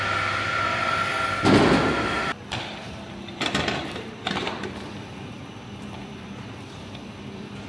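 Metal kitchenware in use: over a steady hum, a loud clatter about two seconds in, then a metal skimmer scraping and clinking a few times against a large steel pot of rice and a metal serving tray.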